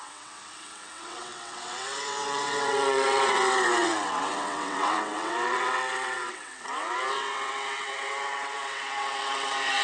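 1998 Yamaha SRX snowmobile's two-stroke triple engine working hard in deep snow, climbing in pitch and loudness as it comes closer. Its pitch dips about four seconds in and again, more sharply and briefly, a couple of seconds later, then holds high.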